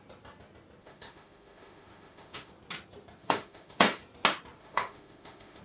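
Hammer blows on a rivet set, riveting friction lining onto a truck clutch plate: six sharp taps about two a second, the loudest in the middle of the run.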